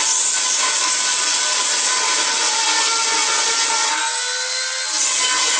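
A rotary tool on a flexible shaft grinding into the metal base plate of a percolator coffee maker, widening the holes for a new heating element's fittings. It makes a steady, high-pitched grinding whine. The grinding drops out for about a second, about four seconds in.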